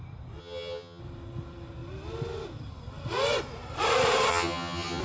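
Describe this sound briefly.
5-inch racing quadcopter's brushless motors (2750KV, on a 4-cell battery) whining in flight, their pitch rising and falling with each throttle change.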